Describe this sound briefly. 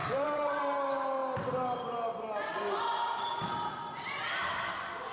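Volleyball being struck and hitting the gym floor with sharp thuds, amid high-pitched shouts and calls from the players and spectators.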